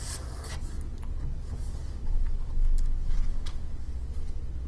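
Handling noises on a meeting table: a rubbing hiss near the start, scattered clicks, and heavier low thumps from about halfway as a laptop is set down and opened. A steady low hum runs underneath.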